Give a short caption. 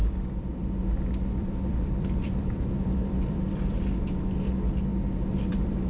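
Cabin noise inside an Airbus A220 taxiing, its Pratt & Whitney PW1500G geared turbofans at idle: a steady drone with a strong low hum and a fainter higher tone, plus a few faint rattles.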